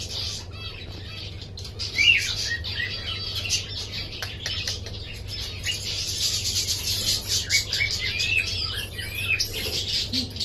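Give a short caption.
Domestic canary chirping.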